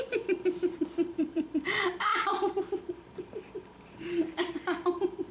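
A baby laughing in quick, repeated bursts of about five or six a second, with a louder burst about two seconds in and a short pause near four seconds before the laughter starts again.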